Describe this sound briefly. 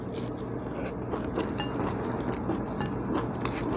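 Close-up mouth sounds of a person eating pecel of boiled papaya and cassava leaves by hand: chewing with frequent irregular wet clicks and smacks, over a steady low hum.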